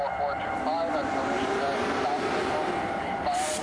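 EMD GP40-2 diesel-electric locomotive running as it moves slowly forward, with indistinct voices over it and a short hiss about three and a half seconds in.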